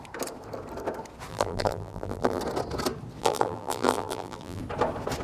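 Irregular clicks, taps and short metallic rattles from the sheet-metal access panel of a heat pump's outdoor unit as its screws are undone and the panel is worked loose.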